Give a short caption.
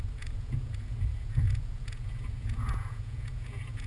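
Low steady rumble of a car towing a sled over a snowy road, heard with wind on the microphone.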